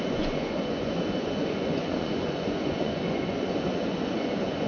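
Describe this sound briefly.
Steady rush of river rapids.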